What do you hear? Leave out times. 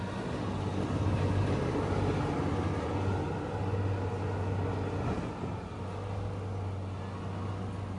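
Vermeer tracked stump grinder's engine running steadily at working speed while the spinning cutter wheel grinds into a stump and the soil, the noise swelling each time the wheel bites in.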